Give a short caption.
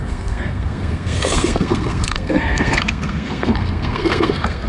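A landing net being lifted out of the water: splashing and dripping from the mesh, with clicks and rustles as it is handled on the bank. A low wind rumble runs underneath.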